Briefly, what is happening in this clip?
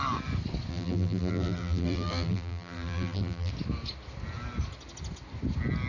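Farmyard ducks and other waterfowl calling: short honking quacks in scattered clusters.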